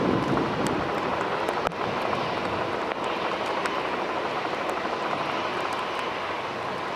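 Distant twin-engine jet airliner at takeoff thrust on its takeoff roll down a wet runway: a steady rush of engine noise with a faint whine.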